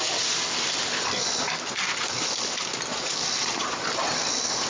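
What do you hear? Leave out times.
Puppies play-fighting and chasing each other across dirt and dry leaves: scuffling paws and many short rustling clicks, with a few brief dog noises.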